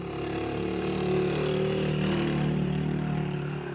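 A small motor vehicle's engine running steadily. It fades in and grows louder over the first two seconds, then eases off slightly.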